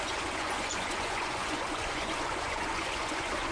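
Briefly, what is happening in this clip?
Small waterfalls cascading into a stream: a steady rush and trickle of flowing water.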